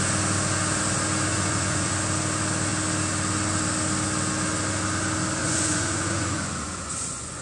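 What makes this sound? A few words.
truck engine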